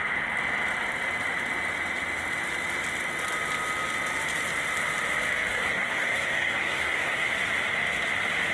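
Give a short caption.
Diamond wire saw running and cutting stone: a steady high whine over a constant, water-sprayed hiss from the wire and its drive wheel.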